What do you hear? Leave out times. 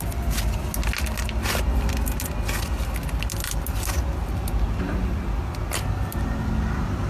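Thick slime being stretched, folded and pressed by hand, giving off irregular sharp clicks and pops over a low steady hum.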